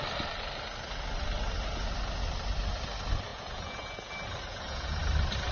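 Engines of a line of stationary cars and SUVs idling, with one brief high beep about four seconds in.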